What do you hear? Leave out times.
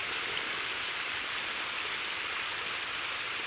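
Water of a thin waterfall streaming and splashing down a wet rock face, a steady rushing hiss.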